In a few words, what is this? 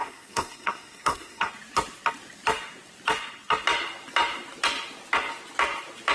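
hammer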